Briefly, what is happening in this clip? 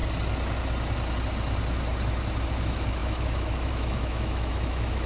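Scania R tractor unit's diesel engine idling steadily, a constant low hum.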